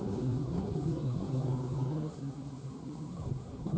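Low, steady road and tyre rumble inside the cabin of a Renault Zoe electric car on a wet road, with no engine sound. It eases in the second half as the car slows down.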